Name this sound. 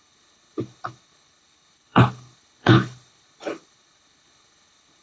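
handling noise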